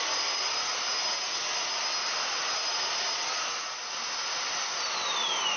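Kitfort KT-581 upright stick vacuum cleaner running on the floor: a steady rushing hiss with a high whine from its motor. About five seconds in, the whine starts to fall in pitch as the motor winds down.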